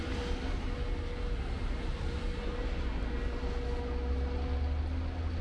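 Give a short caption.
Steady low rumble of street traffic.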